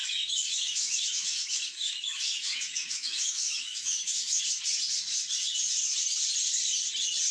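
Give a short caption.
Budgerigars chattering continuously: a dense, raspy, unbroken twittering.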